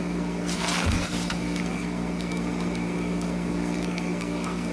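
A dog shuffling among its toys: light patter and small clicks, with one short rustle about a second in.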